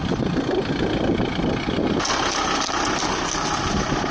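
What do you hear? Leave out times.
Kubota MU4501 tractor's four-cylinder diesel engine running steadily.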